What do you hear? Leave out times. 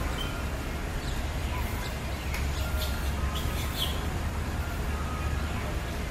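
Outdoor ambience: a steady low rumble with scattered short, high chirps and squeaks throughout.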